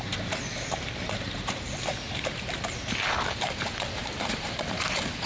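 A horse trotting in hand on wet asphalt, its hooves clopping in a quick, steady run of strikes that grow a little louder near the end as it comes closer.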